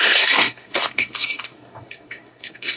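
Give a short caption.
Foil trading-card packs being torn open and crinkled by hand.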